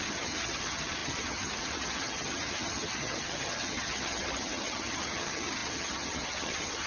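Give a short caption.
Water splashing and trickling steadily into a shallow pool, an even rushing noise with no breaks.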